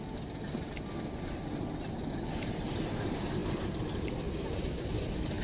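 Local passenger train running on the rails: a steady rumble of wheels and carriages with a few sharp clicks, growing a little louder toward the end.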